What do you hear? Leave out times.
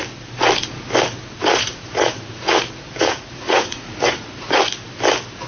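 Siamese cat kneading a fluffy fleece blanket with its front paws.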